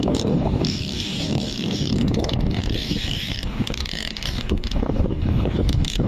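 Wind buffeting the microphone over the low drone of a boat's outboard motor, with a higher hiss that comes and goes several times.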